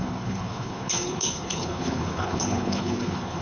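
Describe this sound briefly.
Metal fork stirring and tossing salad in a bowl, clinking sharply against the bowl's sides several times.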